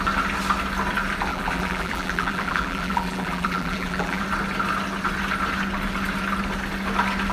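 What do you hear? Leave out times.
Steady hiss of pans cooking on a gas stove, a frying pan under its lid and a steel pot, with a low steady hum underneath and a few light knocks.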